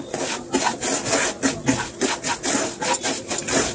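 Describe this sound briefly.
Wooden spatula scraping and stirring semolina as it roasts in ghee in a nonstick pan, a steady series of scraping strokes.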